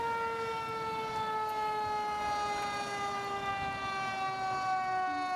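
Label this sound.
siren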